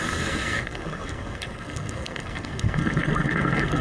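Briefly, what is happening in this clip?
Scuba regulator breathing heard underwater: long bubbling rushes of exhaled air alternating with short high hisses of inhalation through the demand valve, about four breaths.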